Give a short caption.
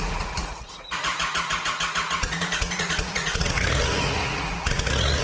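Nissan TD27 four-cylinder turbo-diesel engine running on a stand just after starting.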